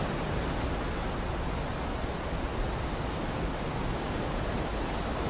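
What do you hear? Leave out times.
Steady hiss-like noise with no tune or beat, a noise passage within an experimental black metal track.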